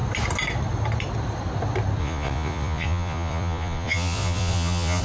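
Light clicks and taps of metal exhaust-header parts being handled and pressed into place at a motorcycle engine, with two sharper clicks near the start. About four seconds in a steady high hiss begins, over a low steady hum.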